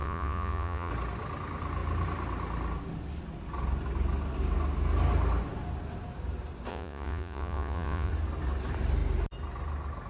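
Tractor diesel engine running as the tractor pulls away down a lane, its low engine note swelling louder a few times as it drives off.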